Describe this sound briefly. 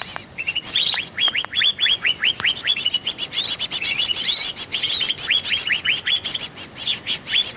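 Bird-trapping lure recording used to attract green leafbirds (cucak ijo), made from the calls of small songbirds (sirtu, jantung and trucukan hutan). It is a dense, unbroken run of rapid high chirps and twitters.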